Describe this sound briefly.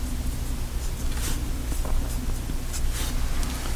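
Round watercolor brush stroking across cold-press watercolor paper, a faint, scratchy, irregular sound of short strokes, over a low steady hum.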